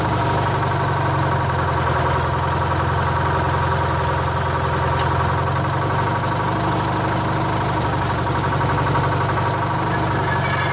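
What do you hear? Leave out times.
Old truck crane's engine running steadily at idle.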